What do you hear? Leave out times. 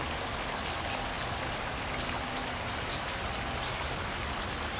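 Steady hiss of rain falling on a garden pond, with a small bird repeatedly calling in short, arched, high chirps that come in runs of several.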